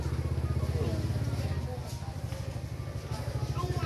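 A small engine idling steadily close by, a low, rapid, even putter that does not change.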